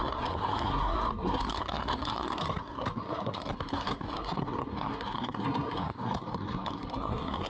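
Fireworks going off: a steady hiss broken by irregular sharp pops and crackles.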